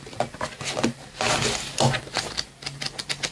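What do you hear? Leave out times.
Paper notebook pages being flipped and riffled, and a black-covered ring-binder planner being handled and tapped, giving bursts of rustling paper and light clicks and scratches that come and go.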